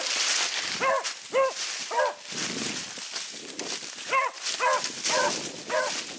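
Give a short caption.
A beagle hound giving tongue on a trail: about eleven short, evenly spaced barks in two runs.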